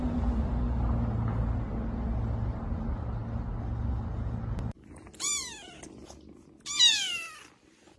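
A cat purring close to the microphone, a steady low rumble that cuts off about halfway. Then kittens mewing three times in high, falling cries, the middle one loudest.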